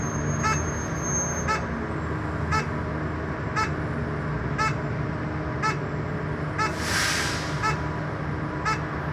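Shuttle bus standing with its engine idling, a steady low hum, under a regular click about once a second. A short hiss of air comes about six and a half seconds in.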